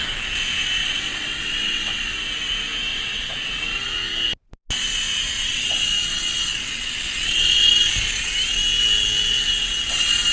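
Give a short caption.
Small remote-control toy helicopter flying.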